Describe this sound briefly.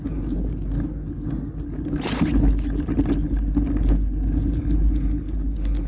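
Mountain bike on a forest road: a steady low rumble of wind on the microphone over tyre noise.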